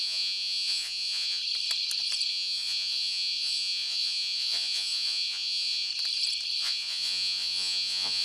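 A steady, high-pitched chorus of night insects trilling without a break. Faint scattered crackles from a wood campfire sit beneath it.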